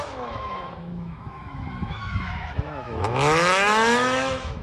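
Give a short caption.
A drift car's engine revving hard over and over, the pitch climbing and falling as the throttle is worked, with tyres squealing loudest as it slides past.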